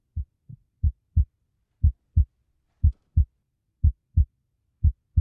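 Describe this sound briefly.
Heartbeat.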